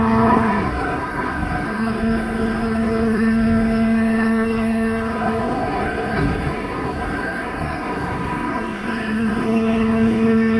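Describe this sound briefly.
Hydraulic press baler's power unit running with a steady hum.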